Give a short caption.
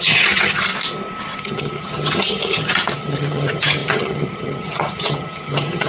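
Paper leaflet and printed card being handled and flipped: soft paper rustling with scattered small crinkles.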